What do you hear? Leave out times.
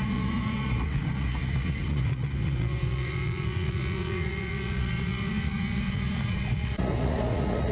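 In-car sound of a Mazda Miata race car's four-cylinder engine under hard acceleration, its pitch climbing through each gear and dropping sharply at the shifts.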